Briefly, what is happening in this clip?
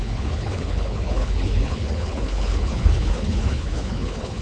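Steady low rumble on board the Staten Island Ferry as it runs in toward the terminal, the engines and moving vessel making an uneven, churning noise.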